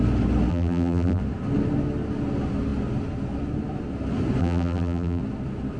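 Sherp amphibious ATV's diesel engine running steadily as the vehicle floats and paddles across a lake, heard from inside the cab, its note shifting a little a couple of times.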